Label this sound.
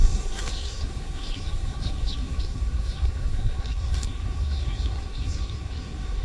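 train horn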